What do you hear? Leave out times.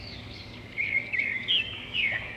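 Small birds chirping and twittering in quick, bright, sweeping notes over a low steady hum.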